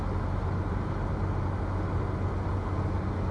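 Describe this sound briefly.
Steady engine drone and tyre noise of a vehicle cruising on a highway, heard from inside the vehicle, with a strong constant low hum.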